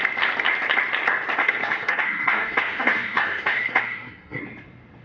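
Audience applauding in a hall, dense clapping that dies away about three and a half seconds in.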